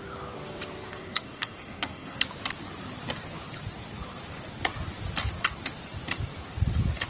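A person chewing food close to the microphone: sparse, irregular crisp clicks of the mouth and teeth, one or two a second.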